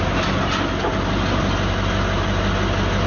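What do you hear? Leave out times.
2003 Chevrolet Silverado 3500 dump truck's engine idling steadily.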